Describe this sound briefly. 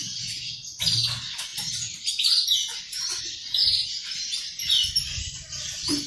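Small caged finches twittering.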